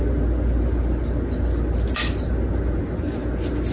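Pieces of cake being laid by hand into a glass punch bowl: mostly a faint steady room hum, with one light click about two seconds in and another near the end.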